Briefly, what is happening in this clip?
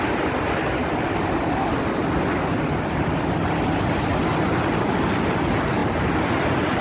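Ocean surf washing onto a sandy beach in a steady wash.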